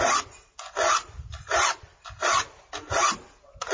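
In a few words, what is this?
file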